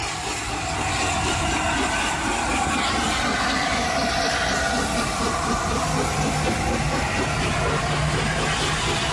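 LNER A4 Pacific steam locomotive 60007 Sir Nigel Gresley, a three-cylinder engine, passing close by with a loud hiss of steam and a fast rhythmic beat from its exhaust and running gear. A low steady hum comes in about five and a half seconds in as the engine draws level.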